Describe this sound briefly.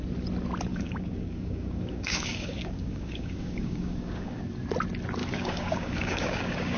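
Shallow seawater lapping and trickling among rocks over a steady low hum.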